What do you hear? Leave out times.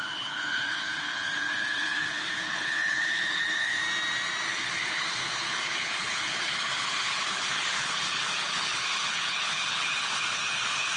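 Westland Wasp helicopter's Rolls-Royce Nimbus turboshaft engine starting up. Its turbine whine rises steadily in pitch and grows louder as the engine spools up.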